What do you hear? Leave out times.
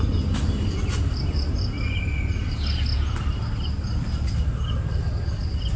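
Wetland field ambience: insects trilling in repeated pulses over a steady high insect hiss, with scattered short bird calls and a low rumble underneath.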